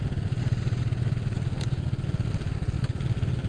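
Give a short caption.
Motor scooter engine running while riding on a wet road.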